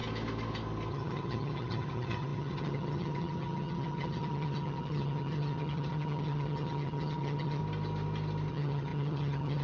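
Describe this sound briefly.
Tractor's diesel engine running steadily, driving a tractor-mounted post-hole auger boring into soil, with a thin steady whine over the engine note.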